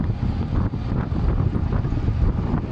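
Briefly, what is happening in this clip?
Steady engine rumble and road noise heard from inside an open-sided moving vehicle, with wind buffeting the microphone and frequent small irregular knocks and rattles.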